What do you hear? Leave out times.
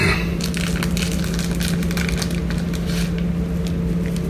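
Gloved hands handling trading cards and foil pack wrappers.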